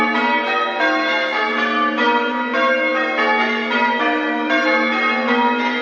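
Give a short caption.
Church tower bells being change-rung: a continuous stream of bell strokes in rows that each step down in pitch from the lightest bell to the heaviest, repeating without pause.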